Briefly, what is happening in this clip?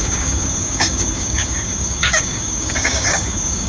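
Outdoor background of a steady high insect drone over a low rumble, with short sharp squeaks and clicks scattered through it.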